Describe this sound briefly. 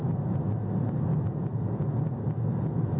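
Steady low rumble of a Boeing 777 airliner's cabin in flight: the constant drone of the engines and rushing air heard from inside the passenger cabin.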